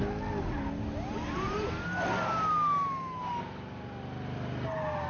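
Police car siren wailing: its pitch rises steeply about a second in, falls in a long slow glide, and starts to rise again near the end. Underneath it, car engines hum steadily as the vehicles drive at speed.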